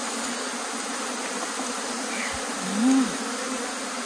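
Honeybees buzzing in a steady drone around an opened hive: the colony is disturbed while its honeycomb is being taken out. About three seconds in, a louder tone swells, rising and then falling in pitch.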